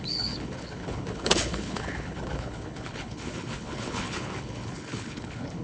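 Domestic pigeons flapping their wings as they flock down onto scattered grain, with one sharp wing clap about one and a half seconds in and a few lighter taps. A short high chirp sounds near the start.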